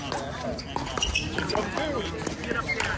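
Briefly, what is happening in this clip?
Pickleball paddles hitting a plastic pickleball: sharp, irregular pops repeated throughout, with voices of people talking.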